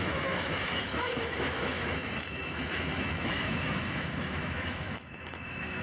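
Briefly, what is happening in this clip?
A loaded coal train's hopper cars rolling past close by: a heavy, steady rumble and rattle of steel wheels on the rails.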